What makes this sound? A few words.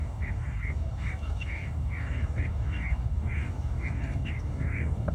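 animal call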